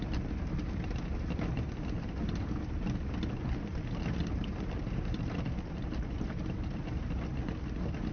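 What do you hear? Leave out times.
Steady rain, with many small drops pattering on a window pane over a constant low rumble.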